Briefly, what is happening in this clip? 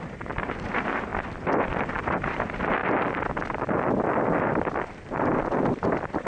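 Mountain bike riding fast down a rough dirt singletrack: tyres rolling over dirt, roots and stones with a dense, irregular clatter of knocks and rattles from the bike, and wind noise on the microphone.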